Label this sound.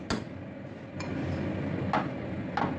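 hammer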